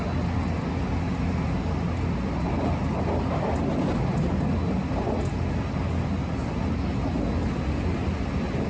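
Steady low rumble of an electric Special Rapid commuter train running at speed on the JR Kobe Line, heard from inside the carriage. The rumble swells briefly about three and a half to five and a half seconds in.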